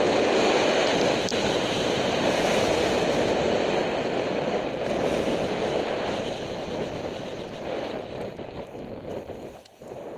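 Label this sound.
skiing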